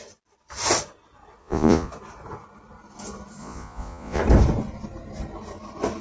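A few separate dull knocks and thumps of kitchen handling, such as a bowl and things being set down and moved about, the loudest a heavy thump about four and a half seconds in.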